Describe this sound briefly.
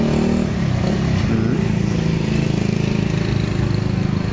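A motorcycle engine running steadily at idle.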